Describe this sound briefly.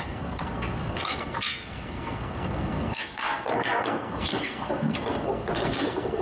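Small screwdriver unscrewing a terminal screw on a power supply's terminal block, with the wire's crimp lug handled free: scattered small metallic clicks and scrapes.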